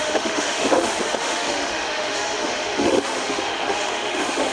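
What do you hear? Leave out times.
Rumble and rattle of a moving passenger train heard from inside the carriage: wheels running on the rails with a steady stream of clicks and clatter.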